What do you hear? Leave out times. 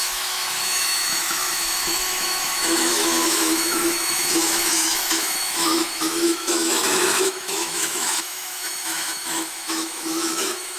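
Motorised equine dental float with a fine diamond head running with a steady whine.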